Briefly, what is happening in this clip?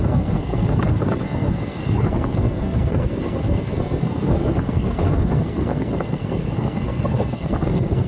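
Moving passenger train heard from its open doorway: a steady low rumble of wheels on the rails with a scatter of small knocks, and wind rushing past the microphone.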